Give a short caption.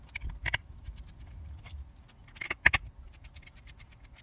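Small Torx screws being unscrewed from the plastic base of an Amazon Echo Dot and set down on the workbench: irregular light clicks and ticks of the screwdriver and screws, with a few louder taps among them.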